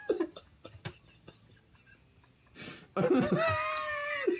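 Two people laughing. It is quiet at first, then about three seconds in comes a loud burst of short, sharp laughs running into one long drawn-out note that drops at the end.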